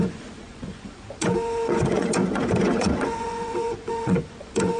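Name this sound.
sewing machine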